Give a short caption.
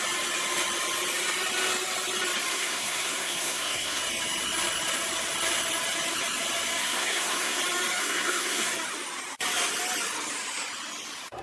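Electric chainsaw cutting into the bark and wood of a log mounted in a lathe, running steadily.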